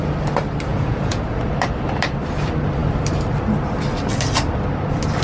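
Paper wrapping and tape being peeled and torn off a small box: scattered sharp crackles and snaps, over a steady low background hum.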